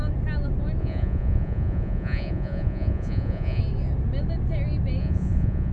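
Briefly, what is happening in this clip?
Loud, steady low drone of a Peterbilt 379 semi truck's engine and road noise, heard inside the cab while cruising at highway speed. A voice-like sound comes and goes over it.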